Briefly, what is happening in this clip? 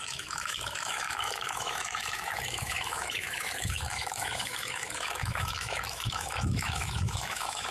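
Groundwater flowing out of a borewell casing pipe on its own, with no pump, and spilling over the broken rim onto the ground: a steady splashing trickle. The bore overflows because heavy rains have raised the groundwater. A few short low thumps come now and then.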